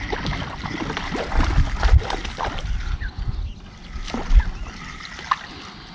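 A small crucian carp splashing at the surface as it is reeled in through the water towards an inflatable boat, with clicks of handling and a low knock about two seconds in, another a little after four seconds.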